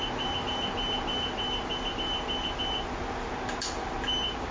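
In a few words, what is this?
beeper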